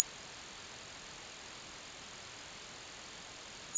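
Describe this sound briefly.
A steady 7313 Hz sine-wave test tone: one pure, high-pitched whistle held at constant pitch and level.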